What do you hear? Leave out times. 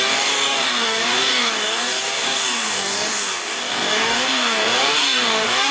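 Chainsaw carving wood.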